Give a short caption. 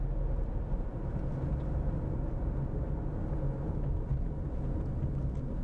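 Car driving on a road, heard from inside the cabin: a steady low rumble of engine and tyres with a steady hum.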